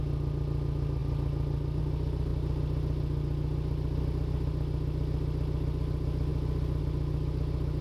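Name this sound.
car engine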